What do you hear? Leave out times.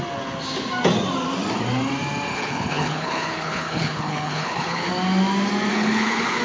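Heil front-loader garbage truck's diesel engine and hydraulics working as the front arms lift a bin up over the cab to tip it into the hopper.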